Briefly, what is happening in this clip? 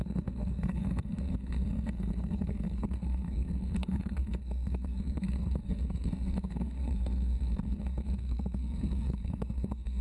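Loud, steady low rumble and buffeting from a handlebar-mounted camera on a mountain bike riding over a rocky dirt trail.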